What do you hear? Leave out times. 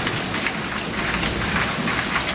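Heavy rain pouring steadily.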